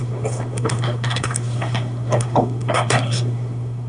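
Several sharp, irregularly spaced clicks of a laptop being worked, over a steady low hum.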